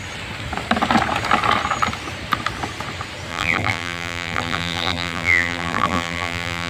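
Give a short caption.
A hand moving through shallow water in a small plastic tub of crabs, snails and frogs.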